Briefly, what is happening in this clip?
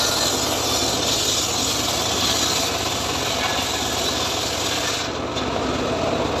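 Homemade circular table saw ripping teak boards lengthwise.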